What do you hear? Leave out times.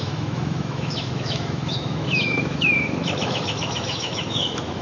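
Bird calls.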